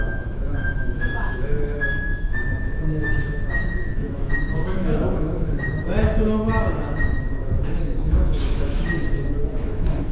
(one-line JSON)
{"title": "paris, la ferme du buisson, big stage", "description": "piano tuning on the big stage of the la ferme du buisson\ninternational cityscapes - social ambiences and topographic field recordings", "latitude": "48.84", "longitude": "2.62", "altitude": "90", "timezone": "Europe/Berlin"}